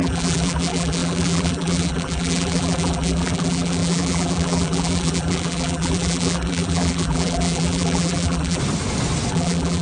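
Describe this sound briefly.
Tractor-mounted New Idea corn picker working, with ears of corn being carried up its elevator and the International 686 tractor running beneath it.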